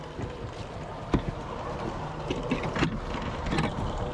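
Wind on the microphone and water around a fishing boat's hull at sea, with knocks and rubs from handling the camera, the sharpest just over a second in.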